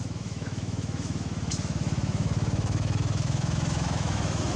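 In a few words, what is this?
motor vehicle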